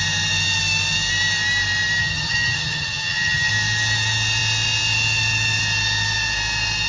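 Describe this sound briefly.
DJI Avata cinewhoop's ducted propellers whining steadily in a low hover, several high tones over a low hum.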